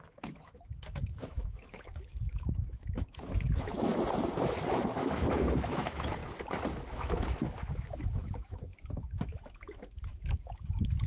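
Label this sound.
boat water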